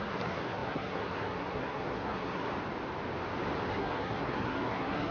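Sea surf breaking on a rocky shore: a steady rushing wash, mixed with wind.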